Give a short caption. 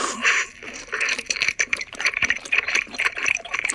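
Close-miked mukbang chewing of cooked octopus: wet, sticky mouth sounds with many rapid clicks.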